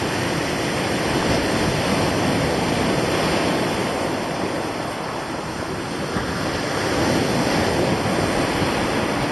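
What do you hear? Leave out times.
Surf breaking and washing over a sand and shingle beach, a steady rushing noise that swells and eases as the waves come in, with wind on the microphone.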